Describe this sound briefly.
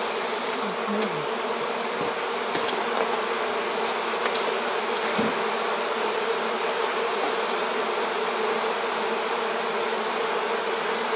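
A colony of honeybees buzzing steadily around exposed honeycomb, a continuous hum holding one pitch, with scattered light clicks.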